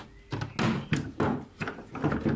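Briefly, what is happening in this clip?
Hard plastic clicks and knocks from a Bosch L-BOXX 136 tool case being handled, its front latch unclipped and lid opened.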